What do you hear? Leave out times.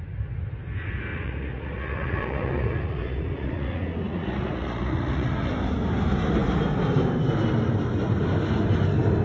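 Jet airliner's engines passing close by.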